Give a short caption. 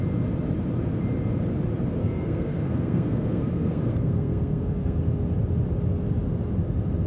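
Steady cabin noise of a jet airliner in descent: the engines and rushing air make a constant drone with a steady hum tone running through it.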